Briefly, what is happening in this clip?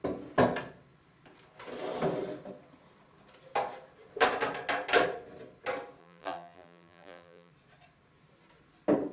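Knocks and clatter of glass juice jugs and clear plastic pulp containers being lifted, handled and set down on kitchen scales and a counter, about a dozen separate strikes.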